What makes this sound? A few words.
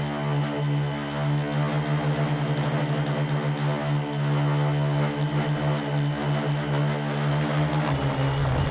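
quadcopter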